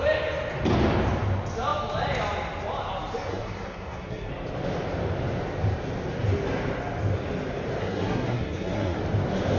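Skateboard wheels rolling over a wooden pump track, a low rumble that swells over each roller, with one loud thud about a second in.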